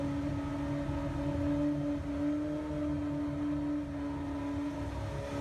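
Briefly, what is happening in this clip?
A car engine running steadily at idle, its pitch shifting slightly a few times.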